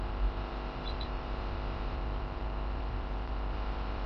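Steady electrical mains hum with a soft hiss: the recording's background noise between narrated steps.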